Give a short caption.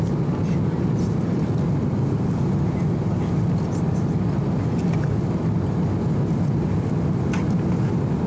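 Steady cabin noise inside an Airbus A330-200 on approach with flaps extended: a loud, even, deep rumble of the jet engines and the air rushing past the fuselage.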